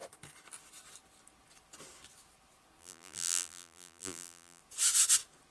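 Hands rubbing and pressing a piece of cardboard flat onto glued paper: three short scuffing rubs, near the start, about halfway and near the end, with a light tap just before the last.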